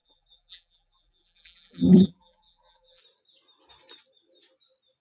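Eating sounds of a fork working spaghetti on a plate: faint scattered clicks and a short low thump about one and a half seconds in. A faint, high-pitched chirping runs on in the background.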